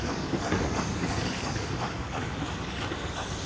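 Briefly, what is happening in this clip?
A goods train of empty open wagons rolling past close by, its wheels clicking over the rail joints in a steady clickety-clack.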